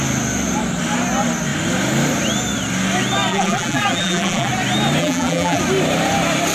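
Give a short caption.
A 4x4 pickup's engine revving up and down repeatedly as it wades through a muddy river.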